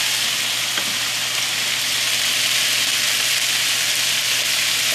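Zucchini wedges and diced onion sizzling steadily in hot olive oil in a skillet.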